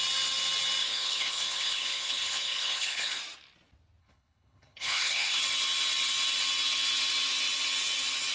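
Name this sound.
chainsaw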